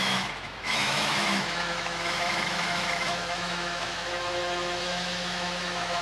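A motor running steadily at one pitch, with a short break about half a second in.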